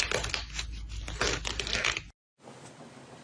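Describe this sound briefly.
Crunchy-shell slime balls squeezed between the fingers, the hardened coating cracking and crinkling in quick clusters of crackles and clicks.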